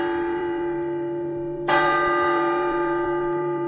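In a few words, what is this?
tower bell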